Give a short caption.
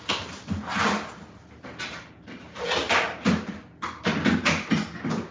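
A plastic trash bag crinkling and rustling as it is handled in a kitchen trash can, with a string of sudden knocks and clatters from the bin.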